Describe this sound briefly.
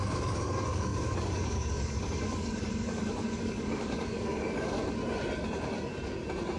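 Level-crossing warning bell ringing over an approaching diesel freight train.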